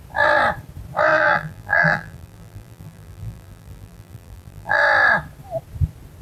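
Carrion crow cawing: three harsh caws in quick succession, then a pause and one longer caw near the end.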